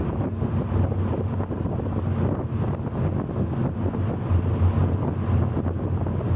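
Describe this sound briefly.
Wind buffeting the microphone on the open deck of the high-speed catamaran ferry Ocean Arrow, over the rush of its wake and a steady engine drone.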